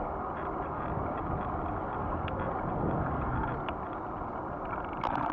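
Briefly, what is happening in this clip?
Steady road and wind noise of a bicycle riding on city asphalt, heard from a camera on the bike.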